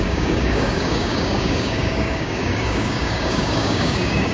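Freight train of covered hopper cars and tank cars rolling past at close range: a steady rumble and rattle of steel wheels on the rails.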